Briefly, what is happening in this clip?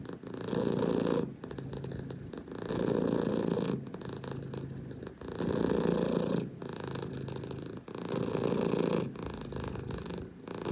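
Domestic cat purring steadily while being stroked.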